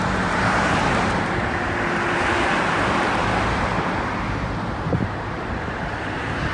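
Road traffic on a wide multi-lane city road: a steady wash of passing cars. It includes one brief knock about five seconds in.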